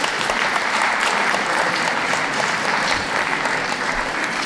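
Audience applauding steadily for a dog just called out in the show ring.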